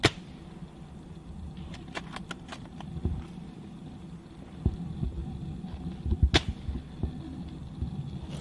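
Airsoft sniper rifle firing twice: two sharp cracks about six seconds apart, with a few lighter clicks in between.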